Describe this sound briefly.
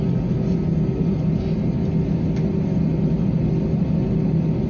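Airbus A320 jet engines and the rumble of its wheels on the runway, heard from inside the passenger cabin as the jet rolls along the runway for takeoff.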